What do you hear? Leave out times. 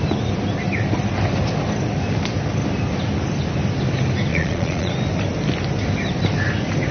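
Steady high-pitched buzzing of insects, with scattered faint bird chirps over a low background rumble and a few soft clicks.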